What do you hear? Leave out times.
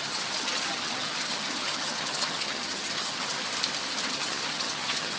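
Heavy rain mixed with pea-sized hail: a steady rush of downpour with many small, sharp clicks of hailstones striking.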